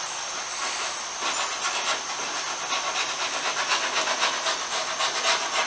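Soft, quick, scratchy strokes of a paint brush working liquid finish stripper onto the edge of a wooden tabletop, repeating rapidly from about a second in.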